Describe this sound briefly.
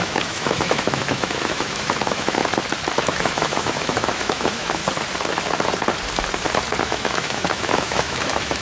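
Steady rain pattering, a dense stream of small drop ticks that keeps on without a break.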